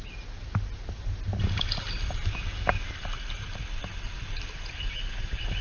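Shallow stream water running, with scattered small splashes and knocks as a hand holds a trout in the water. A brighter hiss of moving water comes in about one and a half seconds in.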